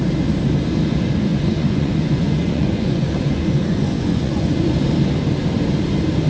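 Steady low rumble of jet aircraft noise on an airport apron, with a fainter high band above it.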